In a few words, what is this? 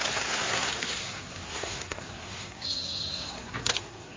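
tent fabric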